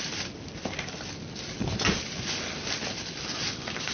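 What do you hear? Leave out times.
Plastic food wrapping and bags crinkling and rustling as they are handled and pulled open.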